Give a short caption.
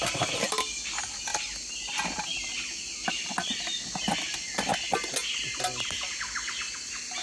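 Steady high chirping of birds and insects.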